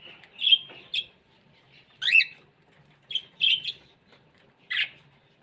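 Small caged parrots, budgerigars among them, giving a string of short, sharp squawks and chirps. There are about six calls; the loudest, just after two seconds in, rises and falls in pitch.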